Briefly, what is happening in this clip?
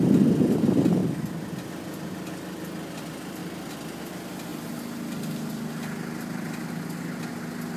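Car engine idling, heard inside the cabin while stopped in traffic, as a steady low hum.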